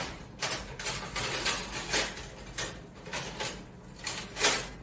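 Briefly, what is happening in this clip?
Large aluminium pot of water boiling with penne in it, bubbling with irregular pops and splutters, some louder than others.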